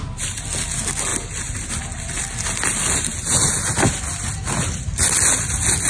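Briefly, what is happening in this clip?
A hand brushing and parting dry pine needles and forest-floor litter, rustling and crackling.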